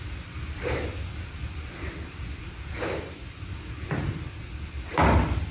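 Practice golf swings: a few faint knocks about two seconds apart, then a much louder thud about five seconds in.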